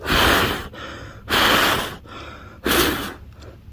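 A person blowing hard onto a heater cartridge and its temperature probe to cool them, three separate breaths of rushing air, each under a second long.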